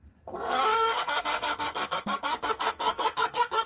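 A hen cackling: a fast, unbroken run of clucks, about six or seven a second, starting half a second in.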